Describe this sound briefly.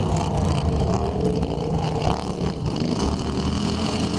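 A pack of super-modified racing lawn tractors at full throttle, their small engines running together at high revs and overlapping, with the pitch wavering slightly as they race round the track.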